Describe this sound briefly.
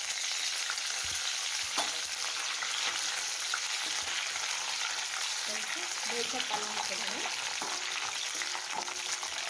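Curry leaves sizzling and spluttering in hot oil in a steel kadai. The sizzle starts suddenly as the leaves hit the oil and keeps up steadily while a steel ladle stirs them.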